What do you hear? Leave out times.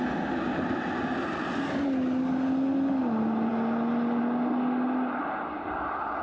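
A car driving along the road outside.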